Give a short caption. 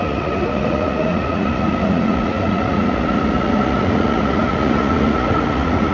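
An electric subway train pulls away from the platform, its IGBT traction inverter whining in tones that rise in pitch as it speeds up, in two rising runs.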